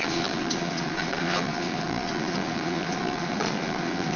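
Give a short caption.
Light clicks, taps and rustles, about half a dozen, from a kitten pawing and biting a fluffy toy on a hard floor, over a steady hiss.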